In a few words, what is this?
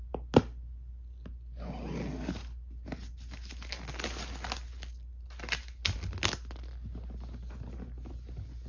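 plastic wrap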